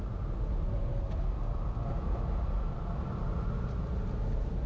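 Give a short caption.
Car engine heard from inside the cabin under hard acceleration on a track lap, its pitch climbing repeatedly as it pulls through the gears.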